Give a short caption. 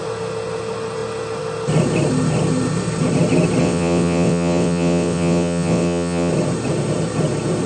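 Small CNC lathe running through a threading cut on a pull stud.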